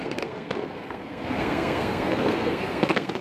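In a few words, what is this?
fireworks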